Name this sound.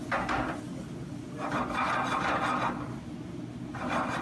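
frying pan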